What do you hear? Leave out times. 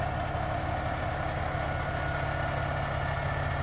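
Heavy diesel engine idling steadily, most likely the semi tractor's.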